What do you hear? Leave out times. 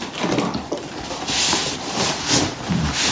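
Shirt fabric rustling and swishing as it is pulled and ironed on an ironing board, in a string of short swishes.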